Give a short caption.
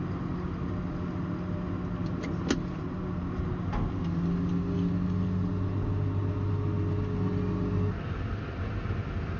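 Tractor engine running steadily under the load of the hydraulics tipping a trailer of sugar beets.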